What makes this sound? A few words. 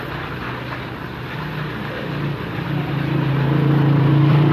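vehicle engine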